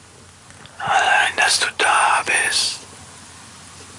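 Two recorded whispered vocal tracks played back quietly: a man's whispered phrases, breathy and without voiced pitch, for about two seconds starting a second in. These are the raw takes, still very quiet before any compression or processing.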